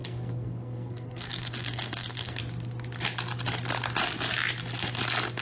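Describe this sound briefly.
Foil wrapper of a Topps Opening Day baseball card pack being torn open and crinkled by hand.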